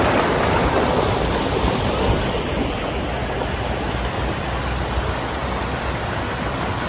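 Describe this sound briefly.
Steady rush of running water pouring down the water slides.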